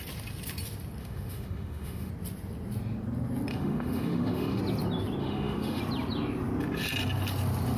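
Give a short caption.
A garden rake scraping through dry soil, ash and grit in scattered strokes, with short clicks and scrapes.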